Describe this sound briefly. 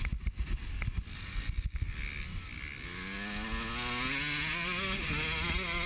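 KTM motocross bike's engine revving hard under load, its pitch climbing repeatedly as it pulls through the gears and dropping between climbs, with repeated sharp knocks and thumps mixed in.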